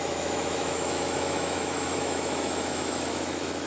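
Engine of heavy logging machinery running steadily, with a faint thin high whine above it.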